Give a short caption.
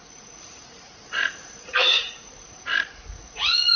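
Toco toucan calling.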